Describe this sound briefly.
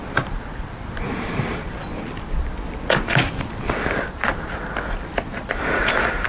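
Masking tape and cardboard being handled by hand: a handful of sharp snaps and ticks.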